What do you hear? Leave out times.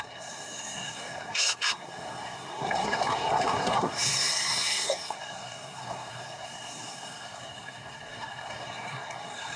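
Scuba regulator breathing underwater.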